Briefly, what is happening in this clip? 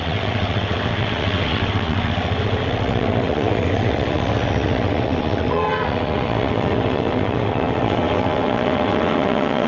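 Y-class diesel locomotive with an EMD 567C engine running as it hauls a mixed train past.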